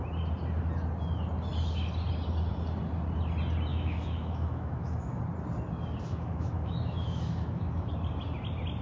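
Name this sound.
bird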